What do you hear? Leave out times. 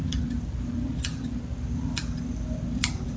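Small ball-tip safety scissors snipping hair close to a dog's eye: about seven faint, sharp snips at an irregular pace, some in quick pairs.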